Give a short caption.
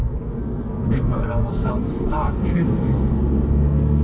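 Mini Cooper S (F56) turbocharged four-cylinder engine with an aFe Power Magnum Force Stage-2 cold air intake, running while the car is driven in traffic in its mid drive mode.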